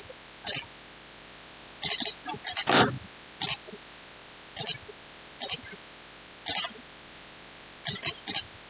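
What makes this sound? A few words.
mouse and keyboard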